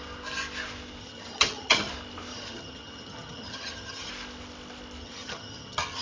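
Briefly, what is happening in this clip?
Cookware clinking and knocking at scattered moments as green pepper strips are stirred with a wooden spoon into a steel pan of potato and minced-meat stew. A steady electrical hum runs underneath.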